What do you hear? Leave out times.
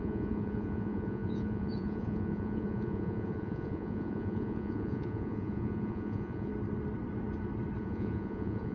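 Cabin noise of a Boeing 737 MAX 9 taxiing, its CFM LEAP-1B engines at idle: a steady rumble with several constant whining tones over it, heard from a window seat over the wing.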